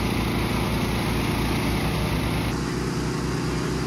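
Small gasoline-engine portable water pumps running steadily, pumping water out of the excavation around a broken water main. The drone changes character abruptly about two and a half seconds in.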